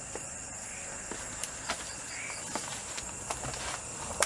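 Footsteps crunching through dry leaves and undergrowth, with several sharp snaps and cracks in the second half, the loudest near the end. Under them a steady high-pitched chorus of night insects such as crickets.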